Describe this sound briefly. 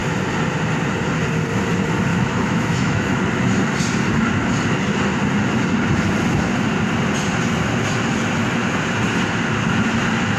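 R188 subway car of the 7 train running at speed through a tunnel, heard from inside the front of the car: a steady rumble of wheels on rail with a constant hum.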